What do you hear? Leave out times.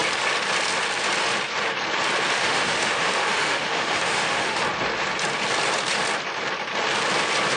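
Heavy rain pattering steadily on a car's roof and windscreen, heard from inside the car, with a dense hiss of many individual drop hits.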